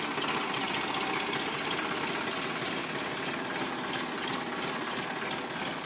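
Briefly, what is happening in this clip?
Sonalika DI 745 tractor's diesel engine running steadily as the tractor drives along, heard up close from the open driver's seat beside the exhaust stack, a continuous rapid clatter at an even speed.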